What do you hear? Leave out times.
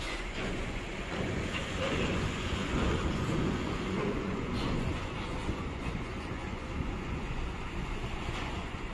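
Large intercity buses moving at a ferry dock: steady heavy engine rumble.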